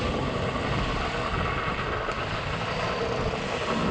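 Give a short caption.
A dirt bike running along an off-road trail, with a steady whine over a continuous rumble.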